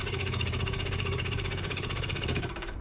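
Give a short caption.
Woodturning lathe running while a tool works the wood, a steady rattling whir with three brief breaks.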